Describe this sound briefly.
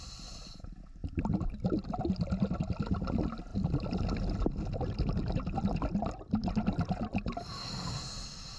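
Scuba diver breathing through a demand regulator underwater.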